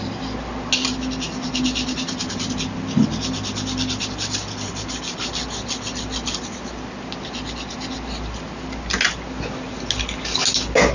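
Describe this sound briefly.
Colored pencil scratching across a paper sketch cover in rapid short hatching strokes.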